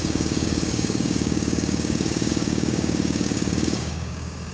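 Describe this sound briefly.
Blue Bird Vision school bus engine idling with a rough, clattering running sound.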